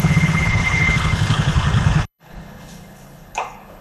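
Vehicle engine running with a steady low pulse while riding in slow traffic, with a thin high ringing tone that fades out about one and a half seconds in. It cuts off suddenly, followed by quiet room sound and a couple of knocks near the end, the last one sharp, as a door frame is being worked on.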